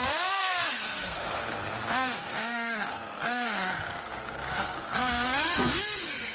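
Small nitro engines of radio-controlled off-road buggies revving hard. The high engine note rises and falls about five times as the cars accelerate and lift off.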